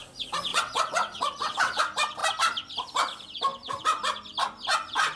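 A brood of young chicks peeping, many short falling peeps overlapping several times a second, with lower clucking among them. A louder, fuller call comes near the end.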